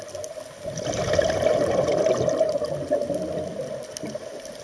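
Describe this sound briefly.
A scuba diver's regulator breathing underwater.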